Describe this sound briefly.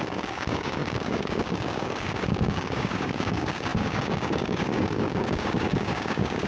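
Dense, continuous crackle of many firecrackers going off at once, with a few deeper booms.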